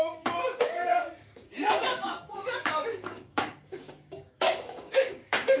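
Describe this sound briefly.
Laughing and excited shouting, with short sharp knocks of red plastic cups being flicked and landing on a wooden table during a flip-cup race.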